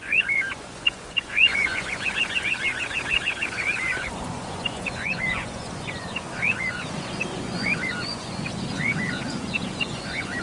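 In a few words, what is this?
bird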